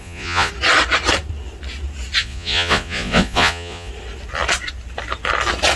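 Pages of a thin paperback picture book being handled and turned by hand: soft paper rustles and light ticks, several scattered through, with a busier patch of rustling near the end.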